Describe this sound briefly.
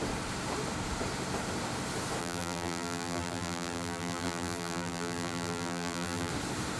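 Running sound inside a KiHa 38 diesel railcar, heard from above its DMF13HS diesel engine. The engine runs under power with a steady note.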